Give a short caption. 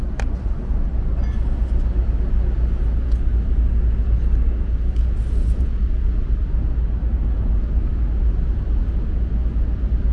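Steady low rumble aboard a car ferry manoeuvring into port: ship's machinery and the open air of the deck.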